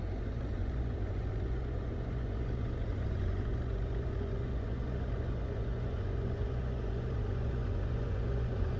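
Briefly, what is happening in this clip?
Farm tractor's diesel engine running steadily under load as it drags a leveller through a flooded, muddy paddy field. It grows gradually louder as the tractor comes closer.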